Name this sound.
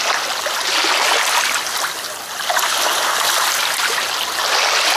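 water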